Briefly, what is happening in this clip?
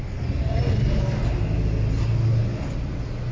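Road traffic: motor vehicle engines running with a steady low hum.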